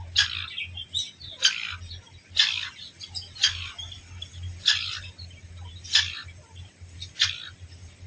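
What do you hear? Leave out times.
Grey francolin (teetar) calling.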